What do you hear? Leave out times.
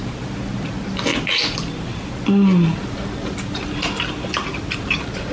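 Boiled crawfish being peeled and eaten close to the microphone: shells cracking and snapping, with sucking and mouth sounds.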